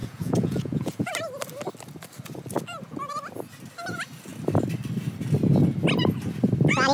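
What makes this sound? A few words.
child voice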